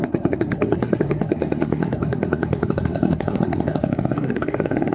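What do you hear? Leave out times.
Engine of a Pengor Penguin amphibious ATV running steadily as it drives down a ramp into a lake and motors out on the water.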